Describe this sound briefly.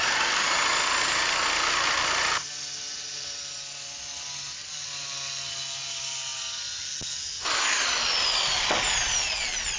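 Corded jigsaw with a fine blade cutting a polycarbonate sheet.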